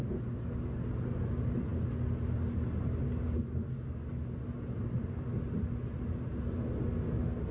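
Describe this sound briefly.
Cabin noise inside a 700-series Shinkansen train running slowly into its terminal station: a steady rumble and hum from running gear and motors.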